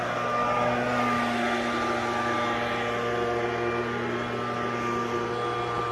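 Leaf blower running steadily, blowing dust and debris off a paved driveway: a rushing of air with a steady whine over it.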